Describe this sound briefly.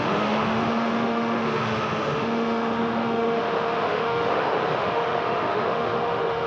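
Lorry engine running steadily.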